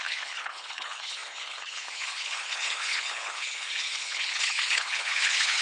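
Mountain bike tyres rolling fast over a dry dirt trail strewn with pine needles: a steady gritty hiss with small crackles of grit and twigs, louder near the end.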